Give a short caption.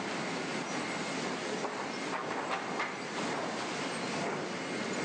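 Loud sawmill machinery running: a dense, steady din of saws and chain conveyors clattering as boards move through the mill.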